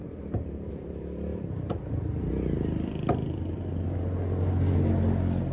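A steady engine rumble that swells around four and a half seconds in, with a knife knocking sharply on a chopping block about five times as fish is cut, the loudest knock about three seconds in.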